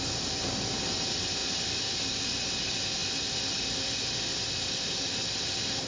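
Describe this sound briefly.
Agie Agietron Advance 3 CNC EDM running under power as its DC servo-driven axes move the head toward the tool changer.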